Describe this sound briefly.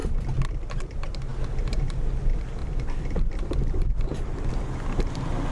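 Mobility scooter being driven along a pavement: a steady low motor hum with frequent clicks and rattles as it runs over the paving.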